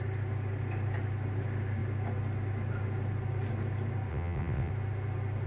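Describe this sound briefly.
Steady low machine hum, with a few faint light clicks.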